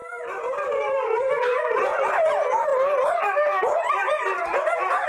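Several dogs howling together, their wavering howls overlapping at different pitches without a break.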